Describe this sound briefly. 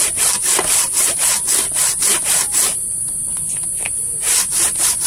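Handsaw cutting by hand through very hard mangosteen wood.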